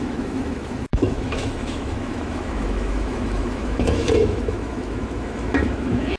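A few sharp clinks and knocks, like a utensil against a steel cooking pot, over a steady low hum. The sound drops out abruptly twice.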